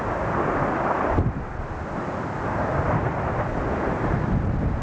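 Lava fountain erupting from a volcanic cone: a continuous deep rushing rumble that swells in pulses, with the strongest surge about one and a half seconds in.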